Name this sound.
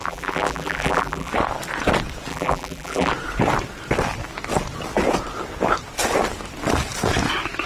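footsteps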